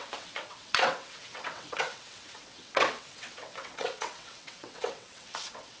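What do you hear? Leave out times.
Power cord being wound back onto the cord hooks of a Kirby Sentria vacuum's handle.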